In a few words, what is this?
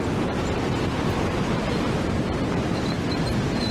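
waterfall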